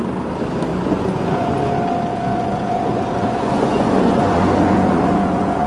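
A level-crossing alarm starts about one and a half seconds in and rings steadily, signalling an approaching train. Under it, road vehicles drive past over the crossing, loudest about four seconds in.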